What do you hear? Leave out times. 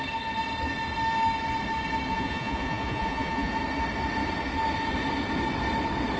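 Alstom ED250 Pendolino electric multiple unit pulling away from a platform.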